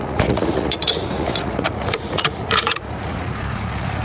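Horse trailer's metal side door to the living quarters being swung and shut: a run of sharp metallic clicks and rattles from the door and its latch in the first three seconds. A low steady hum runs underneath.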